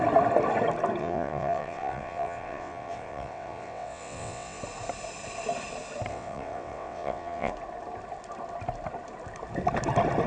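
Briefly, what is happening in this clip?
Scuba regulator breathing underwater.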